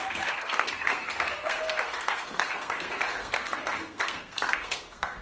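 Audience applauding, with dense clapping and a few voices calling out over it; the applause dies down near the end.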